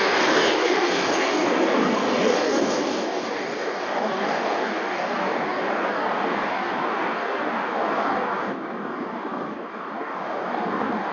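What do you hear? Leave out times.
Twin-engine jet airliner passing low on approach.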